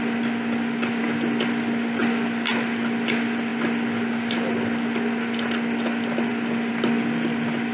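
A person chewing a mouthful of chicken burger, with a few scattered soft mouth clicks, the strongest near the end, over a steady low hum.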